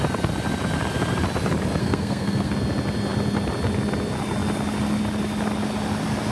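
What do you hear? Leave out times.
Electric outboard motor driving a boat at speed: a steady motor hum that slowly rises in pitch, over rushing water spray and wind.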